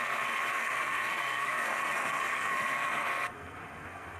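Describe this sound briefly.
Air injector and mixer running in a water tank: a loud, steady hiss of injected air and churning water.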